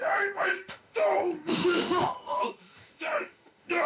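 A man's voice in a string of short wordless grunts and cries, as in a scuffle.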